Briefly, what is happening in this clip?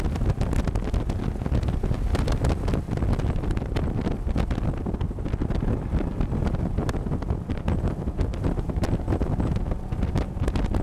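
Mazda MX-5 race car heard from inside the cockpit at racing speed: the engine running under load, with heavy wind buffeting the microphone.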